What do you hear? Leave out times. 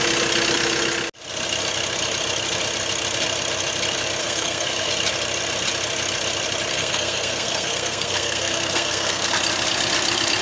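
Water gushing from two tube-well discharge pipes into a concrete channel, over the steady running of a Massey Ferguson tractor engine that drives both pumps through a shaft and belts.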